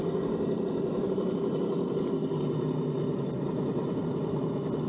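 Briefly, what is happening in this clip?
Sense ESS Dual engine sound simulator on an Axial SCX6 RC crawler, its speaker playing a simulated engine running at low revs with a steady note.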